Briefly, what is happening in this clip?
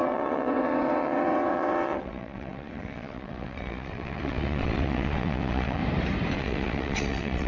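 Locomotive horn sounding the grade-crossing signal: two long blasts, a short one and a final long one, each a chord of several tones.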